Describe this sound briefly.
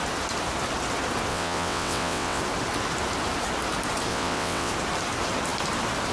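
Steady rainfall, an even wash of rain noise with sharper single drips standing out now and then.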